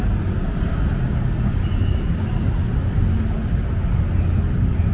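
Street traffic: motor vehicle engines running with a steady low rumble.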